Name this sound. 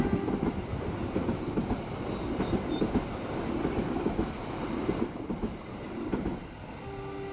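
train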